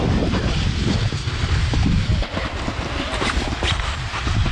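Wind buffeting the microphone, a heavy irregular rumble, with faint voices in the distance.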